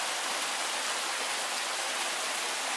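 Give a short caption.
Steady rushing hiss of a forest stream.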